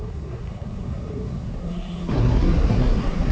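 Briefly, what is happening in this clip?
Motorcycle riding on the open road, heard through a helmet-mounted microphone: a steady low engine and road rumble.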